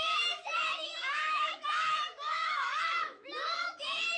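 A group of young children chanting in unison, shouting a short English sentence together in a choral recitation drill: "Look, it's raining, I can't go out."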